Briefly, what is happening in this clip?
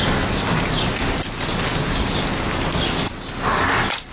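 Light clicks and clinks of a horse's halter and lead-rope hardware being handled: a handful of sharp ticks spread out.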